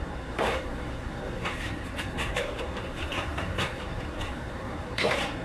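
A spoon tapping and scraping against a bowl while graham cracker crumb crust is spooned into paper cupcake liners: a few light clicks, the sharpest about half a second in and near the end.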